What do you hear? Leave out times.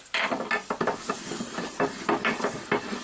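Metal clinking and knocking as the rotary hammer's steel tool holder is set into a bench vise and clamped: an irregular run of sharp clicks.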